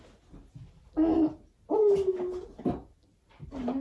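A woman moaning and groaning as if in pain from menstrual cramps, which are faked: a short moan about a second in, a longer drawn-out one at a steady pitch just after, and another near the end, with breathy gasps between.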